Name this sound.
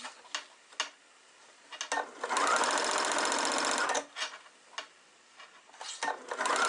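sewing machine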